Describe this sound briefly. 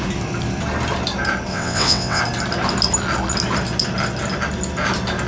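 An animal whimpering on and off in short high whines over a steady low electrical hum.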